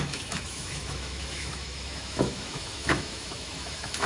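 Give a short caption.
Packing tape on a cardboard box being cut open with a blade, with scattered short knocks, rips and scrapes of the cardboard.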